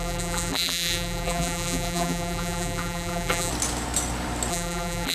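A handheld training clicker clicked twice, about half a second in and again near the end, each a sharp double click marking the dog's correct response. Faint small taps between them as the dog nudges the switch board.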